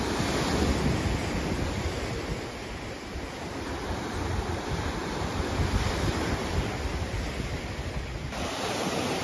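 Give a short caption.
Lake waves breaking and washing up on a sand beach, with wind rumbling on the microphone.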